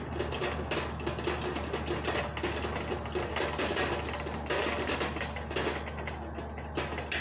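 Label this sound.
aluminium window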